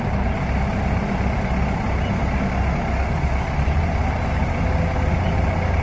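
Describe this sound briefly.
A 95-ton mobile crane's diesel engine running with raised revs and a thin hydraulic whine while it hoists a load.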